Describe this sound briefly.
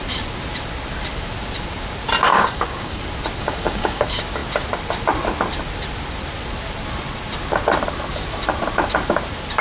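Knife and wooden roller working a raw pork cutlet on a wooden cutting board: quiet scraping and scattered light taps.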